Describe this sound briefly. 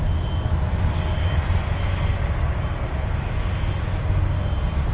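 Asphalt cold milling machine running with a steady low diesel rumble as it mills the old runway surface, its conveyor loading milled asphalt into a DAF CF dump truck.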